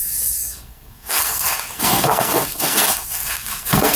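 Rustling from fabric zip pouches being handled, in a few short bursts.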